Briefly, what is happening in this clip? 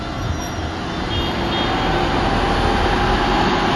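Former Tokyu 7700 series electric train running slowly on the track, its motors and wheels growing gradually louder, with a faint steady whine over the rumble.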